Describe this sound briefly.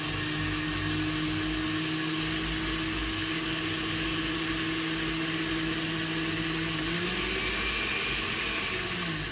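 Countertop blender motor switching on abruptly and running steadily, mixing eggs and oil in a glass jar.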